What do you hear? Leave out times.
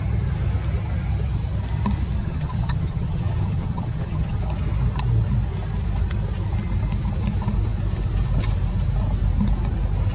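Steady high-pitched insect chorus of crickets or cicadas, over a low rumble, with occasional faint clicks.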